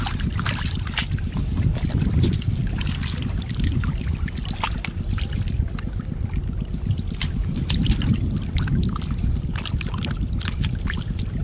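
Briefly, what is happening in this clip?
Bare hands digging clams out of wet mud in shallow seawater: sloshing and squelching water and mud, with scattered sharp clicks of clam shells knocking together, over a steady low rumble.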